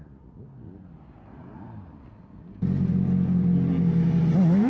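Motorcycle engines heard from riding motorcycles. A fainter engine with wavering pitch is cut off abruptly about three seconds in by a louder, steady engine, which revs up with a sharp rise in pitch near the end.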